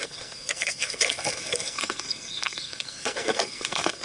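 Scattered light plastic clicks and taps from a cellular trail camera's battery tray and housing being handled, as the tray of AA cells is fitted back into the camera.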